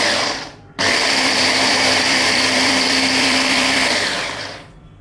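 Veneti electric hand blender with its chopper attachment, chopping green chillies, onion and coriander in a plastic bowl. The motor stops about half a second in, starts again about a second in, runs steadily for about three seconds, then spins down.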